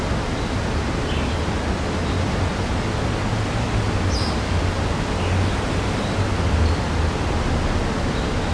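Steady outdoor background noise with a low rumble and no vehicle passing. A few faint high bird chirps, the clearest about four seconds in.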